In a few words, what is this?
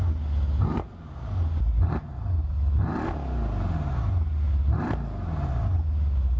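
car exhaust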